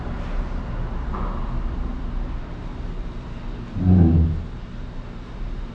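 A steady low rumbling background noise, with one short, low, grunt-like voiced sound about four seconds in.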